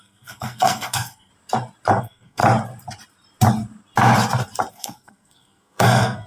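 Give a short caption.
Steel meat cleaver chopping through a whole fish on a round wooden chopping block: about ten heavy chops, unevenly spaced, hacking through the hard fish.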